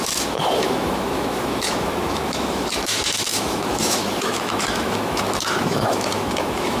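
Hard plastic clicking and tapping as a WLtoys 284010 1/28-scale RC car is handled, its body clips pulled and its plastic body shell lifted off the chassis: a scatter of short sharp clicks, densest about three seconds in.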